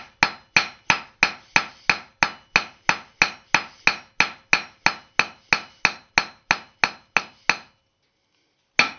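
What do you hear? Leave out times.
Hand hammer striking a glowing iron nail rod on the anvil, drawing out the nail's tapered point.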